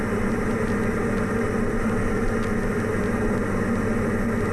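Steady drone of a Diamond DA40 NG's turbo-diesel engine and propeller in flight, heard inside the cockpit.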